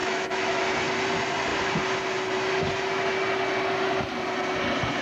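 Vacuum running steadily with a constant hum, sucking through a long hose pushed up into a door overhang to pull out a hornet nest.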